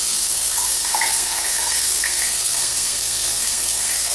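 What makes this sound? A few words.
shower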